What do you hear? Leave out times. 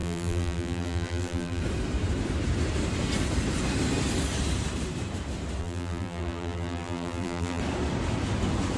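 Double-stack intermodal freight cars rolling past close by.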